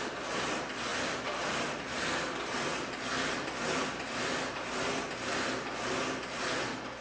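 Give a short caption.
VersaClimber vertical climbing machine in use.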